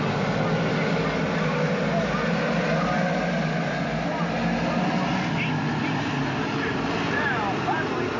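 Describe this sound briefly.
A pack of 358 modified dirt-track race cars lapping the oval, their small-block V8 engines running loud and continuous, rising and falling in pitch as cars pass.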